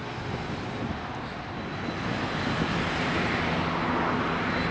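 Twin-engine jet airliner's engines at takeoff power, a steady roar that grows louder about two seconds in as the aircraft leaves the runway.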